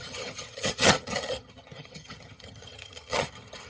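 Cardboard toy box being pulled and torn open by hand: rough scraping and rubbing of cardboard, with a sharp crack about a second in and another about three and a half seconds in.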